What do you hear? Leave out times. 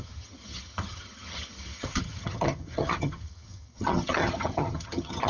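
A person clambering through a narrow rock opening: irregular knocks, thuds and scrapes of shoes and body on stone and gritty dirt.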